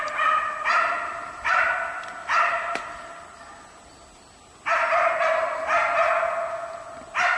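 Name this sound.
dog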